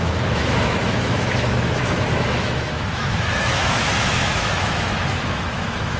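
Lakeshore ambience: a steady rush of wind on the microphone mixed with small waves washing on the sandy beach.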